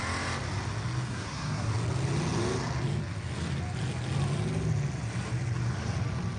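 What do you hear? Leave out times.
Engines of a field of demolition derby cars running and revving together in a loud, steady din, with revs rising now and then.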